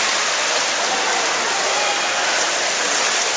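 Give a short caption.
Steady rushing water noise of an indoor swimming pool, even and unbroken, with a few faint higher tones over it.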